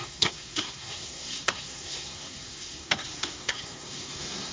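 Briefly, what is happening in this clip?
Metal spatula scraping and clacking against a large flat steel pan as instant noodles are stir-fried, the sharp clacks coming in quick runs. A steady sizzle of frying runs underneath, with a low steady hum.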